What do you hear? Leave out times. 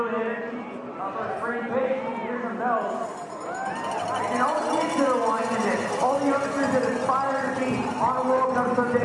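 Outdoor ski-race ambience.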